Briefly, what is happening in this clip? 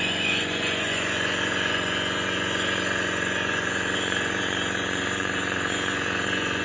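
Crawler excavator's diesel engine idling at a steady speed.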